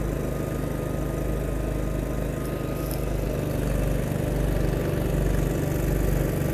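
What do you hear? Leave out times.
Toro Dingo compact utility loader's engine running steadily under load while its snowblower attachment throws snow.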